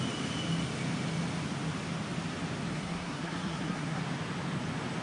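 Steady low hum with an even background hiss, like a motor or distant traffic, and a brief thin high tone in the first second.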